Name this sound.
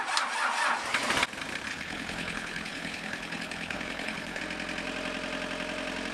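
tractor engine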